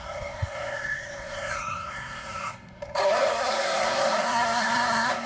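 Battery-powered handheld strapping tool working a plastic strap around a bale. Its motor whines for about three seconds while tensioning the strap, the pitch dipping slightly under load. After a brief pause comes a louder, steady buzzing tone for about two and a half seconds as it friction-welds the strap seal.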